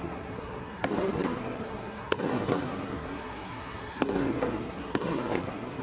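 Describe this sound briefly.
Fireworks display.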